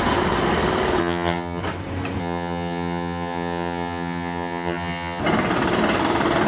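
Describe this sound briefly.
Hydraulic breaker on a Cat 320D excavator hammering concrete in two long bouts.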